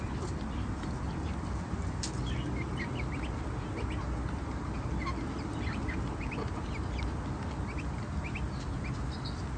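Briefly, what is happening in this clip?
Hens clucking softly while pecking at scattered grain, with a duckling peeping in many short, high chirps, over steady low background noise and a few sharp taps.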